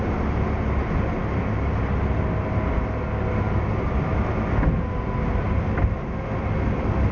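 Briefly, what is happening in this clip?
Steady tyre and engine noise of a car cruising at motorway speed, heard from inside the cabin.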